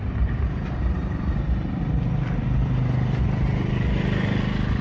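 Motor scooter engine running as it rides past close by, growing louder about two seconds in.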